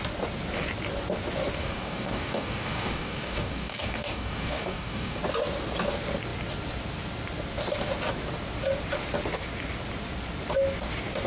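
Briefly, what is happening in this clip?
Irregular small clicks, taps and light scraping of plastic and foam parts being handled and pushed into place on the upper wing of a foam RC model biplane, with a few sharper clicks among them.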